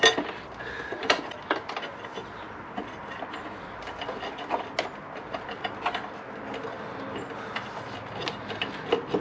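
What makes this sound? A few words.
ratchet wrench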